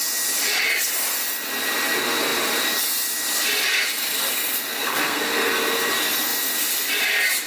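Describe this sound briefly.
Leifeld PNC 106 CNC metal-spinning lathe running.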